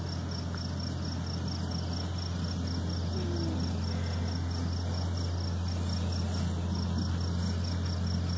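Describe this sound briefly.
Outdoor ambience: a steady low hum.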